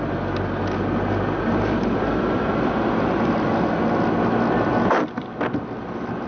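Car driving on a wet road, heard from inside the cabin: steady road and tyre noise over a low engine hum. The noise dips sharply for a moment about four and a half seconds in, then comes back.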